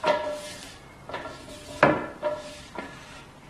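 Wooden Allen key knocking and clacking against a wooden socket head cap screw as it is seated in the hex socket and worked around: about five hollow wooden knocks, each with a short ring, the loudest a little past halfway.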